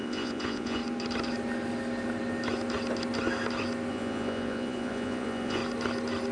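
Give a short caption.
Steady hum with a constant pitched drone from a powered-up Haas SL-30T CNC lathe.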